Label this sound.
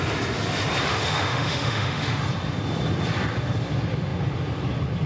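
airplane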